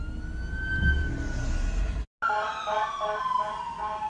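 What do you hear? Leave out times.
Emergency vehicle sirens.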